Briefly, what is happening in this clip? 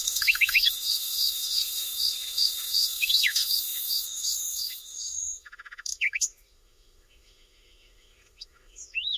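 Summer outdoor ambience.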